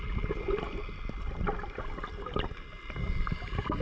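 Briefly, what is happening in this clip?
Underwater sound through an action camera's waterproof housing: muffled water movement and bubbling from a swimmer, with irregular low knocks and swells.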